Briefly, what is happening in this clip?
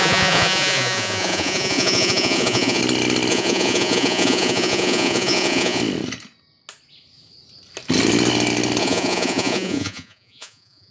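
A Maruyama KC230RS 23 cc two-stroke brush-cutter engine is pull-started and catches at once.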